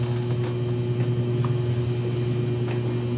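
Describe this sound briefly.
A loud steady low hum runs throughout, with small clicks and wet mouth sounds of a man biting and chewing a banana and boiled egg over it.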